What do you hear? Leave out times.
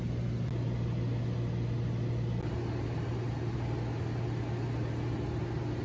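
Single-engine Cessna's piston engine and propeller droning steadily in cruise, heard loud inside the cabin.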